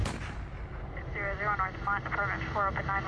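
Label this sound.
gunshot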